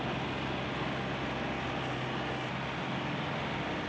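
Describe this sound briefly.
John Deere 3046R tractor's diesel engine running steadily, driving a front-mounted PTO snowblower that is throwing snow, with a steady rushing noise over the engine's even low note.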